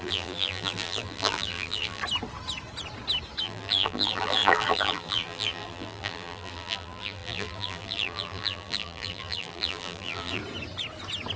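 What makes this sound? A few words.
duckling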